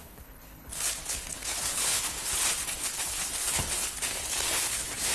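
Clear plastic bag crinkling and rustling as it is lifted and handled, with a sharp knock just after the start and another about three and a half seconds in.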